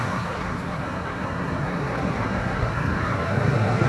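Steady low rumble of motor vehicle traffic, slowly growing louder.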